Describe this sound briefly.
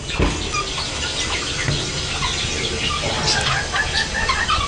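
Parrots feeding from a bowl: soft, scattered clucking and chattering calls.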